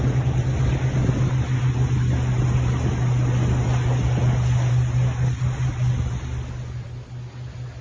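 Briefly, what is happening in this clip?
Outboard engine of a rigid inflatable boat under way, a steady low hum under the rush of water and wind.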